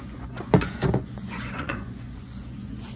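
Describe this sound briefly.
Steady low hum under a few soft knocks and rubs from handling.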